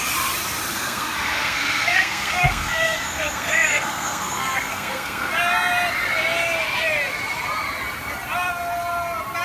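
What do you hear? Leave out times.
Drop tower ride in action.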